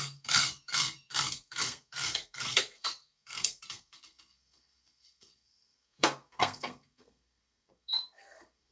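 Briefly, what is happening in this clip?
Handling and tool sounds from stringing a badminton racket. A few sharp knocks come first.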